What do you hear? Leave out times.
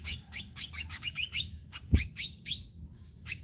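Ashy drongo singing in long runs of rapid chattering trills and repeated whistled notes, broken by short pauses and a few sharp clicks.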